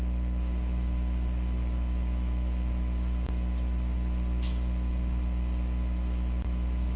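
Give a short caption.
Steady electrical mains hum, a low buzz with a stack of overtones, running unchanged, with a few faint clicks scattered through it.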